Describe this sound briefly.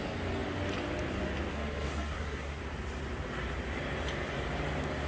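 Steady low machine hum, with a few short light clicks as a wheel-alignment sensor clamp is fitted onto a truck wheel.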